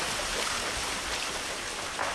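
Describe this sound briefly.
Ocean waves washing in a steady surf.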